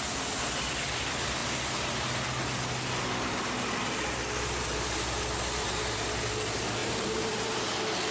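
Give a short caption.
Large diesel buses driving past on a rain-soaked road.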